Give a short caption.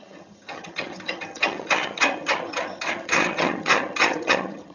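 Ratchet spanner clicking on a bolt, first a few single clicks.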